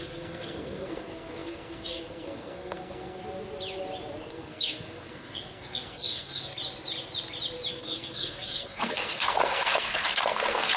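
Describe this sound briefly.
Birds chirping.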